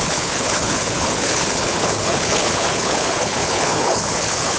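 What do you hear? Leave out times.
Passenger hovercraft running its engines, lift fan and twin ducted propellers as it moves away across the concrete apron.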